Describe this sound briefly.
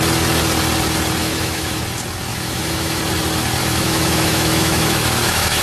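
Machinery running in a welding workshop: a steady low mechanical hum under a loud, even hiss.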